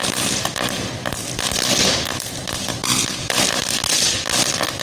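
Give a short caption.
Standard Fireworks ground firework burning on the ground.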